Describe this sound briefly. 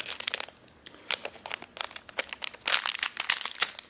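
Small plastic parts bag crinkling and rustling in several bursts as it is handled and opened by hand.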